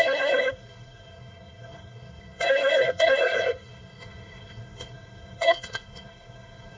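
Telephone ringing twice in a double-ring cadence: two short trilling rings close together, a pause of about two seconds, then two more. About five and a half seconds in there is a short clatter of clicks.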